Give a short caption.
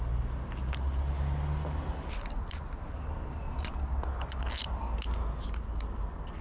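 Scattered light clicks, taps and knocks of small accessory parts being handled and fitted to the boat, over a steady low rumble.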